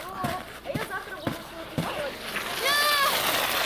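A small round plastic sled scraping and hissing over packed snow, with children's voices around it and one loud, high-pitched child's call about three seconds in.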